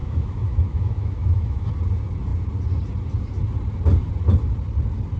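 Steady low rumble inside a standing tram, with two dull thumps about half a second apart a little over three and a half seconds in.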